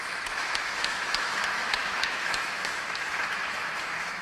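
Small audience applauding steadily, a few sharp individual claps standing out, easing off slightly toward the end.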